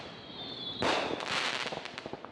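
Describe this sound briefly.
Consumer fireworks going off.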